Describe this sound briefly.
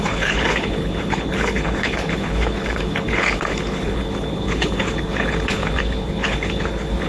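Stiff paper petals being handled and pressed into place: faint scattered rustles and small clicks, over a low steady hum.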